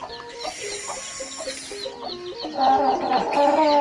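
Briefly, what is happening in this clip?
Chickens clucking in short calls.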